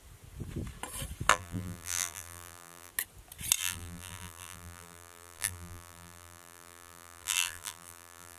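A large knife sawing through a crusty loaf and clicking on a wooden cutting board, with a metal spoon clinking against a steel pot as dip is scooped out. There are several sharp clicks and a few short rasps over a low rumble.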